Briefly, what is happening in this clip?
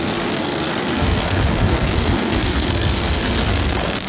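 Starship SN8's three Raptor rocket engines firing during ascent: a steady, rough rumble of rocket exhaust.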